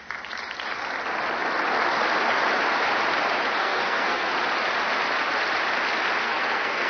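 A large audience applauding: a few separate claps at first, then the applause swells over about two seconds and holds steady.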